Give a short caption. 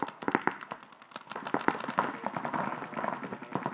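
Paintball markers firing in quick irregular volleys of sharp pops.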